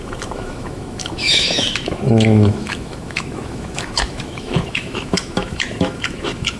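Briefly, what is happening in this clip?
Close-up chewing of a mouthful of rice mixed with potol posto.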